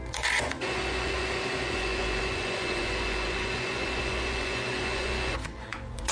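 Wood lathe running steadily while sandpaper is held to the spinning wooden workpiece. It is broken twice, about half a second in and near the end, by short, loud rips of abrasive paper being torn from a roll.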